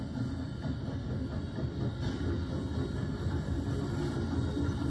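Narrow-gauge steam train passing: Rio Grande 464, a K-27 2-8-2 locomotive, working under steam with hissing, and its passenger coaches rolling by on the rails.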